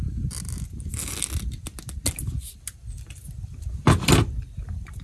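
Small clicks, rustles and scrapes of automotive wires being handled and their insulation worked with diagonal cutters.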